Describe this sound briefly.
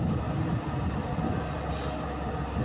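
Caterpillar tracked hydraulic excavator's diesel engine running under load as its bucket digs earth in a pit.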